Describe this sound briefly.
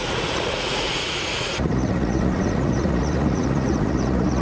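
Mi-8-type military transport helicopters flying low: steady turbine and rotor noise, heard from on board and from the ground as they pass.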